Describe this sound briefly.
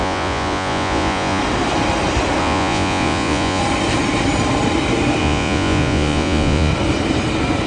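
NS VIRM double-deck electric train passing by.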